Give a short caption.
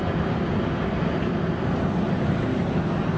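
Subway train standing at the platform: a steady low rumble inside the carriage with passengers moving through the doorway.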